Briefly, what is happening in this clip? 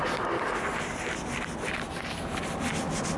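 Hand sanding with a spongy 800-grit sanding pad rubbed back and forth over a lacquered reclaimed wood beam, scuffing the first lacquer coat between coats.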